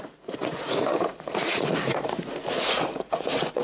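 A hard plastic food-storage container being handled, with its lid and handles rubbing and scraping in uneven rustles that come and go.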